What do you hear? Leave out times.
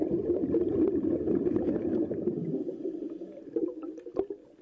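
Open-circuit scuba regulator exhaust bubbles heard underwater.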